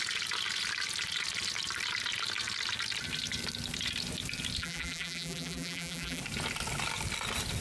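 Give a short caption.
Hot oil sizzling steadily as a rice-coated rat deep-fries in a wok.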